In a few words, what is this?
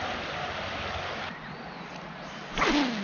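fishing rod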